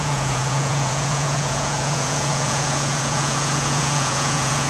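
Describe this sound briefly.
A boat's motor running steadily underway.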